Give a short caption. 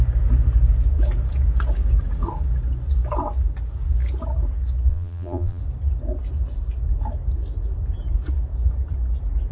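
Wet handling and knife-trimming of a goat's stomach and intestines: scattered soft wet clicks and drips over a low steady hum.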